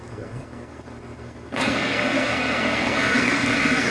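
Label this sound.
food processor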